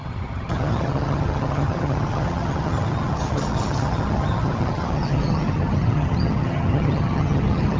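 Outdoor ambience: a steady low rumble, like wind on the microphone or distant traffic, with a few faint bird chirps. It jumps louder about half a second in and again a little past the middle.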